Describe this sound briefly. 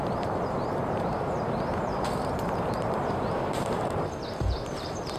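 Small birds calling with short, repeated chirps over a steady rushing background.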